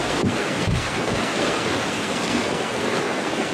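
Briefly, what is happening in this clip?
River water rushing and splashing around a small inflatable raft through a riffle, with wind buffeting the microphone.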